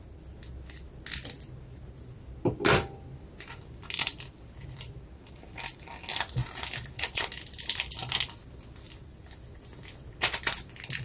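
Plastic piping bag crinkling and rustling in short bouts as it is squeezed and shaken over a glass dish. There is one sharp knock about two and a half seconds in.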